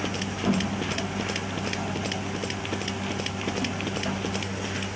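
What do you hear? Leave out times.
Hand-held spring stamps clacking down on stacked paper pages in quick, repeated strokes as the pages are stamped one after another.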